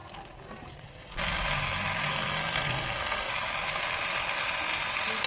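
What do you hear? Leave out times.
Onion-tomato masala with peas sizzling in a nonstick frying pan as it is stirred.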